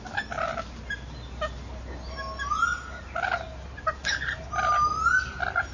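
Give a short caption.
Rainbow lorikeets calling while they feed.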